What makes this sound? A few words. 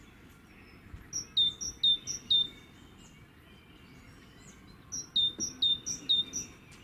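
songbird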